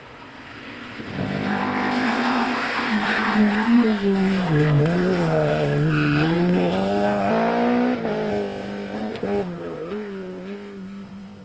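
Renault Clio Williams rally car's 2.0-litre four-cylinder engine approaching and passing at full effort through a tight bend. The revs drop as it slows into the corner, climb hard on the exit, break with two quick upshifts, then fade as the car pulls away.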